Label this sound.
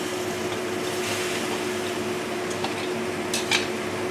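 wok and spatula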